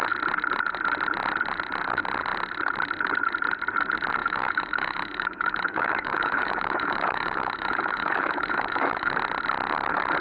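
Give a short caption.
Mountain bike riding fast over a rough, rooty woodland trail, heard through a mounted camera: continuous clatter and rattling as the bike jolts over bumps, over a steady hum.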